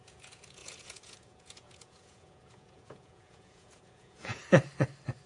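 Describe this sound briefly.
Thin plastic adhesive backing film being peeled and handled by fingers: faint crinkling, rustling and small ticks.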